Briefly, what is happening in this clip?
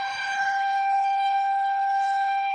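High-pitched Federal Signal 2001-SRNB electromechanical siren sounding the alert signal, a single steady tone that holds its pitch.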